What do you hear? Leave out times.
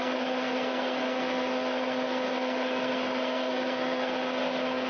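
Hakko soldering smoke absorber's fan running steadily: an even whir of moving air with a constant hum.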